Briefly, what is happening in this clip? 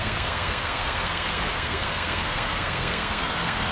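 Many jets of a decorative fountain splashing into their pool: a steady rushing, splashing of water.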